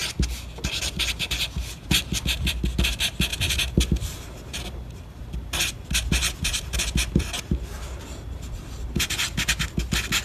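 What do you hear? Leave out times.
Felt-tip Sharpie marker writing on paper: clusters of quick scratchy strokes, with short pauses between words.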